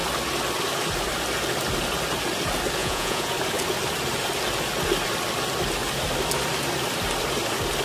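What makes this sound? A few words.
river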